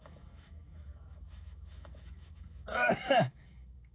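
A man's short vocal sound in two quick parts about three seconds in, falling in pitch, over a faint low hum.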